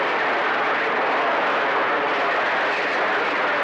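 CB radio receiver giving out a steady rushing static hiss between voice transmissions. It cuts off abruptly at the end when a voice comes back on.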